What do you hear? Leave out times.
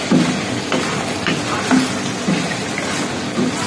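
Mixed vegetables cooking in sauce in a metal wok over a gas flame, a steady hiss, while a spatula stirs them and knocks and scrapes against the pan several times.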